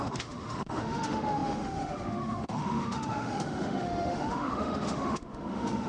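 Police car siren on wail, rising quickly and falling slowly about every two and a half seconds, over steady road noise of the moving patrol car.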